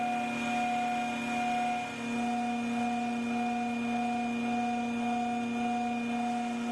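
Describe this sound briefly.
A plug clicks into its socket.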